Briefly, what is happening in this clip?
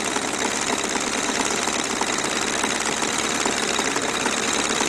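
Miniature four-cylinder, four-stroke diesel model engine with a cast-iron block running steadily at around 2200 rpm, with a rapid, even knocking beat.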